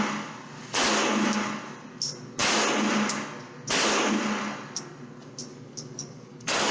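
Five gunshots from a firearm, fired at uneven intervals, each loud crack followed by a long echoing tail, with a longer pause before the last shot. Faint ticks are heard between the shots.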